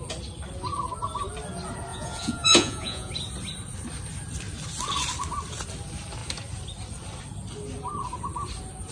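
Outdoor bird calls: a short burst of three or four quick notes, repeated about every three to four seconds, with one sharp knock about three seconds in.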